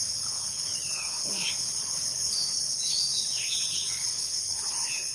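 Steady high-pitched insect chorus, with a few faint short bird chirps over it.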